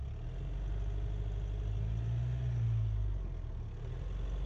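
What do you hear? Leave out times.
Jeep engine running at low revs off-road, its note rising and falling as the throttle is worked.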